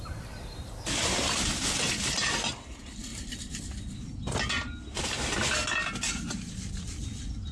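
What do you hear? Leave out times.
Small birds chirping over a low rumble of wind on the microphone.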